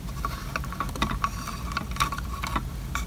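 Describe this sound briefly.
Small plastic toy tray scraping and rubbing as it is slid out of a miniature toy oven, with light plastic clicks and taps.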